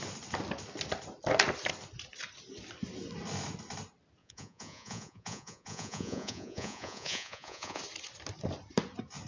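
Paper being handled close to the microphone: a magazine page rustling and crinkling, with irregular soft crackles and taps.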